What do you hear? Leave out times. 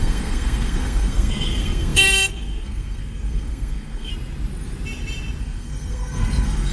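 Steady engine and road rumble heard from inside a car driving in city traffic.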